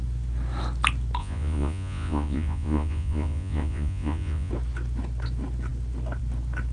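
Close-miked chewing of a chocolate confection bar with crisp fruity cereal pieces: many small, irregular crunches and mouth clicks, with a sharper crunch about a second in, over a steady low electrical hum.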